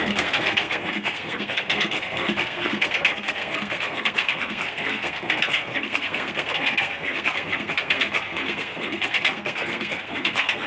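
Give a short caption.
An old stationary single-cylinder 'black engine' diesel runs an oil expeller through belts, pulleys and a line shaft, making a dense, rapid mechanical clatter of ticks and knocks.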